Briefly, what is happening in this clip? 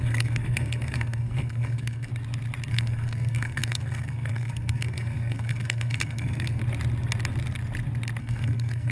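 Steady low drone of a commuter ferry's engines, heard on the open deck, with scattered ticks of rain hitting the camera housing.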